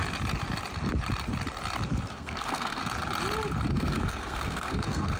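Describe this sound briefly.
Small wheels of a child's three-wheeled kick scooter rolling over rough tarmac, an uneven low rumble with outdoor noise around it.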